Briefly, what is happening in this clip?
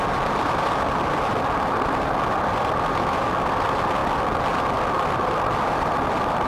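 Steady running noise of a moving road vehicle, engine and road noise holding an even level throughout.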